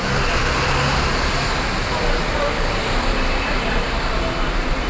Zhongxiao W. Rd., Taipei - walking in the Street
From Control Yuan to Taipei Station, Binaural recordings, Sony PCM D50 + Soundman OKM II
Taipei City, Taiwan, 31 October 2013, 18:11